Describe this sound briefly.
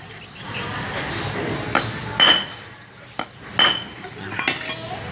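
Hammer striking a steel punch set in a round steel plate.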